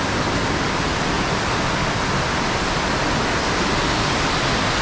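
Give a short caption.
Steady rushing of white-water river rapids.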